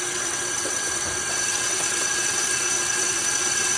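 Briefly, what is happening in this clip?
KitchenAid Classic tilt-head stand mixer running steadily, its paddle beating cream cheese and sugar in a steel bowl, with a steady motor whine.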